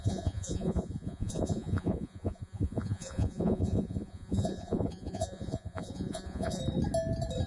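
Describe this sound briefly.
Bells worn by a grazing flock of sheep, clanking irregularly and unevenly as the animals move and feed, over a low, uneven rumble.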